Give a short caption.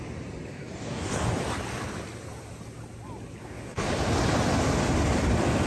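Ocean surf washing on a beach, with wind buffeting the microphone.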